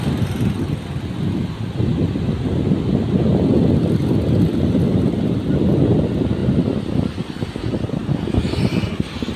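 Wind buffeting the phone's microphone: a loud, uneven low rumble, with the wash of breaking surf beneath it.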